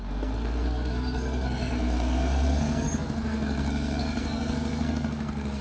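Caterpillar D6R XL bulldozer's diesel engine running steadily and loudly, its note shifting slightly about halfway through.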